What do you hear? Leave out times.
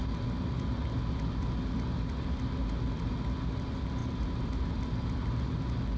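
Steady low hum with background hiss and a faint steady high tone, unchanging throughout; no distinct handling sounds stand out.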